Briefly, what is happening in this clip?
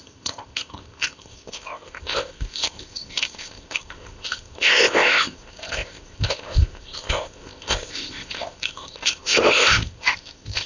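Close-miked wet chewing and mouth sounds of someone eating rice and curry by hand: smacks and clicks throughout, with a few louder, longer smacks now and then.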